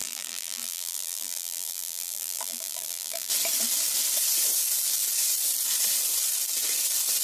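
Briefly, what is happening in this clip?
Food sizzling as it fries in hot oil in a clay pot.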